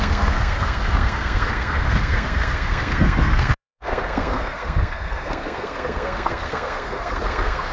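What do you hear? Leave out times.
Water rushing and splashing along the hulls of an inflatable catamaran under sail, with wind rumbling on the microphone.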